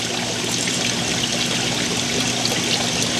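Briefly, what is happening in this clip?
Swimming pool water trickling and lapping.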